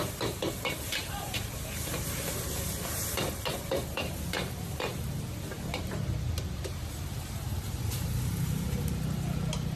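Metal spatula clanging and scraping against a wok as noodles are stir-fried over a high gas flame, with steady sizzling underneath. The strikes come in two quick runs, one at the start and one about three and a half to four and a half seconds in, then only now and then.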